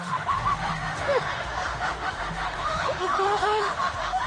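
Several people laughing and chuckling together, over a steady low hum.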